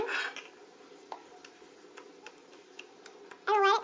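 Fluffy foam slime being scooped by hand out of an enamel bowl and pressed into a plastic tub, heard as scattered faint sticky clicks and small pops. A voice is heard briefly at the start and again near the end.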